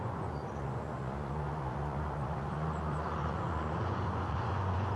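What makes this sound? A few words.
engine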